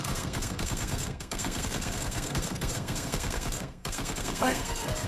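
Rapid automatic gunfire, a near-continuous stream of shots with brief breaks about one and three and a half seconds in.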